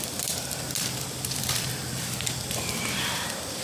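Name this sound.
brush fire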